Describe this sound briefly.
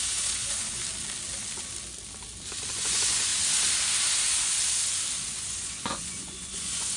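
Hand-pump garden sprayer misting a spritz over meat on a smoker.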